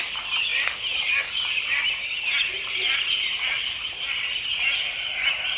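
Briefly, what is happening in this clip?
Nature soundscape of birds calling.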